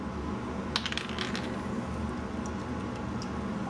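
Light clicks and clinks of a glass Worcestershire sauce bottle being opened and handled over a small saucepan, a quick cluster about a second in and a few fainter ticks later, over a steady low hum.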